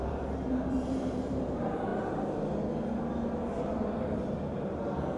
Porto, R. de Passos Manuel - Coliseu do Porto, stairway
Coliseu do Porto, stairway, 3rd etage, floor and part of the walls are covered with carpet, dampened sound of a dinner going on above